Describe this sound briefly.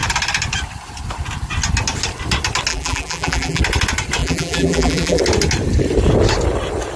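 Boat trailer's hand-crank winch ratcheting as the bow strap is wound in, drawing the boat up onto the trailer.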